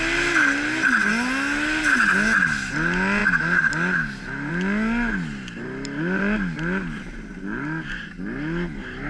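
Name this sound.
snowmobile engine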